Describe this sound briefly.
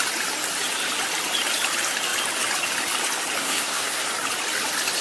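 Potato chunks deep-frying in hot oil in a wok, a steady sizzle.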